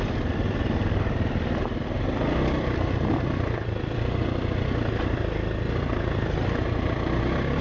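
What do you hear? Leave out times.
2016 KTM 350 XCF-W's single-cylinder four-stroke engine with a full Akrapovic exhaust, pulling the bike along a dirt trail.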